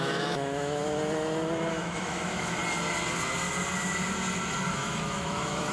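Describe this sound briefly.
Racing kart two-stroke engines running at high revs as karts pass on the track, the pitch rising and falling with the throttle.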